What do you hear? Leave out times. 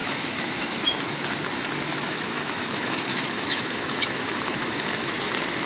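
Steady rain falling, with scattered small drips and taps over it.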